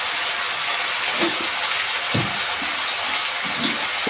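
Steady sizzling hiss of jackfruit, potato and onion frying in oil in a kadai, with a few soft knocks in the second half.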